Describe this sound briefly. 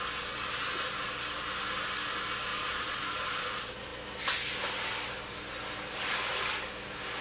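Kitchen sink sprayer running water through a reusable coffee filter full of decapsulated brine shrimp eggs, rinsing the bleach off them. The spray comes in several spells, stopping briefly a few times, with small knocks and clinks in the gaps.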